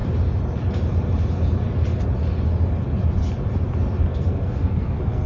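Steady low rumble of distant city traffic and idling emergency-vehicle engines, heard from far above the street, with a few faint ticks.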